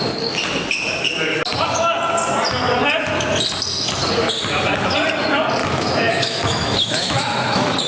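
Live sound of an indoor basketball game: a basketball bouncing on the gym floor, with many short high squeaks and players' voices in a large hall.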